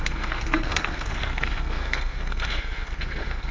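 Mountain bike rolling over a rough dirt and gravel trail, heard close up from the bike: a steady low rumble from the tyres on the ground, with frequent clicks and rattles from the bike and loose stones.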